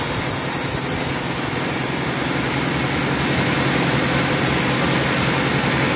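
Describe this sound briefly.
Horizontal band sawmill running with a steady mechanical drone and low hum, its teak log held on the carriage.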